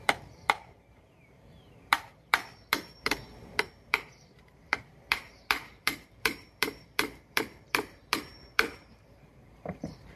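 Hammer driving a nail into a wooden board: about twenty sharp strikes at roughly two to three a second, in three runs with short pauses between, and two lighter taps near the end.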